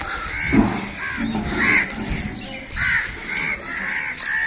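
Crows cawing over and over, short rising-and-falling caws about two a second, with a tractor engine running faintly underneath.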